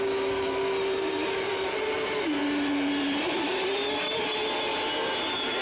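Engines of several radio-controlled racing powerboats running at high revs together in a steady, high-pitched whine. One engine drops in pitch about two and a half seconds in and picks back up about a second later.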